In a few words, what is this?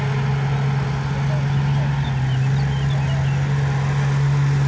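truck engine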